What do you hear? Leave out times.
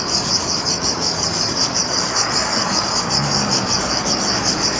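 Cicadas singing: a steady, high, rapidly pulsing buzz.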